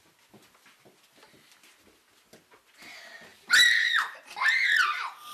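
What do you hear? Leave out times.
Soft, regular footsteps of children walking on a carpeted hallway floor.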